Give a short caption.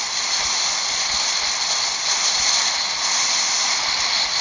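Steady rushing noise of a bicycle ridden off-road: tyres rolling over rough ground and air rushing past.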